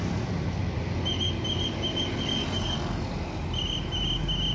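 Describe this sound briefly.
Diesel tour bus engine running at low speed as the bus pulls out, a steady low rumble.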